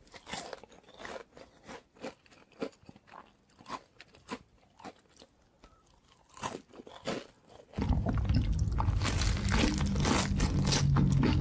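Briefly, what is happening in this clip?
Close-miked crunching and chewing of crispy fried chicken, crackly bite after bite. A louder middle stretch has a low hum under the crunches.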